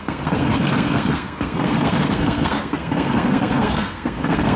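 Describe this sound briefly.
Goods train of BCNA covered wagons rolling past at speed, steel wheels clattering on the rails.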